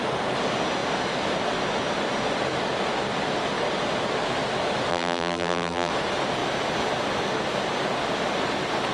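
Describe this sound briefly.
Steady, even rushing noise on an Airbus A320-200 flight deck during approach: air streaming over the nose and windscreen, mixed with the running engines.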